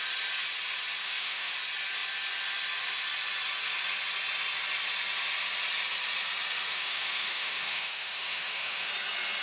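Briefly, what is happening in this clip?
Proxxon MF70 mini milling machine running under CNC, its spindle turning an end mill that cuts slots in an aluminium plate, over the steady rush of a small vacuum drawing the chips off through a cyclone separator.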